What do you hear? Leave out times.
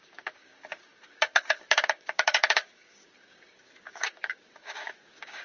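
Moulding flask being knocked apart and fresh metal castings broken out of the packed moulding sand.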